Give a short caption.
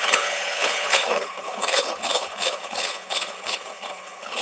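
Electric hand mixer running steadily, its beaters whipping egg whites toward stiff peaks in a glass bowl.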